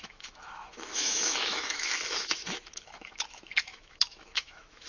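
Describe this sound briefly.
Close-miked eating sounds: a man chewing and gnawing braised pork ribs off the bone, his mouth making a steady run of wet smacking clicks.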